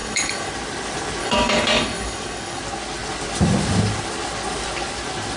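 Wooden spoon stirring a simmering curry of meat and potatoes in an aluminium pot, over a steady bubbling sizzle. A few sharp knocks of utensils sound, the loudest two close together about one and a half seconds in, and a dull thump comes about three and a half seconds in.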